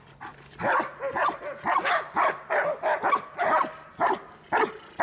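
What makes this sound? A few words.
dog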